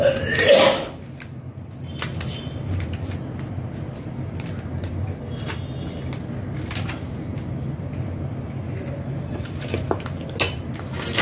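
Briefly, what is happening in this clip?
Hands handling an iPhone XR while stretching elastic bands around it to clamp the freshly glued back glass: scattered light clicks and taps.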